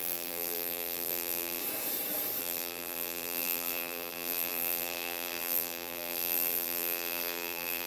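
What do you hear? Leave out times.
Su-30MKM fighter's twin AL-31FP turbofan engines running loud overhead during a display pass.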